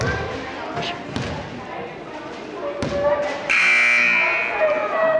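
Gym crowd chatter with a few basketball bounces on the hardwood floor, then a loud scoreboard buzzer sounds for about a second and a half, starting about three seconds in.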